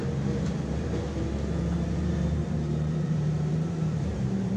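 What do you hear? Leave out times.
MAZ-105 city bus heard from inside while driving.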